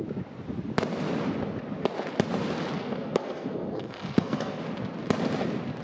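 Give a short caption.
Fireworks display: aerial shells bursting one after another.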